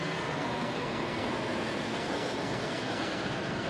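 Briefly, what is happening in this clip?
Boeing 787-9 airliner on final approach.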